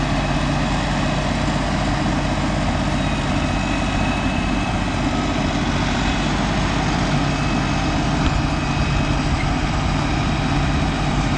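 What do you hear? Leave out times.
LS MT342 hydrostatic compact tractor's diesel engine running steadily at an even pitch while the tractor works its front-loader grapple.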